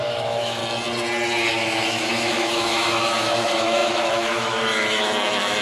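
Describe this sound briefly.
MotoGP racing motorcycles' four-cylinder engines running at high revs as the bikes pass on the circuit, a continuous engine note that wavers gently up and down in pitch.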